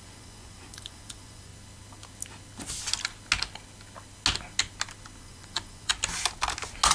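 Typing on a computer keyboard: scattered keystrokes, sparse at first and coming more often from about two and a half seconds in, with the loudest key strike near the end.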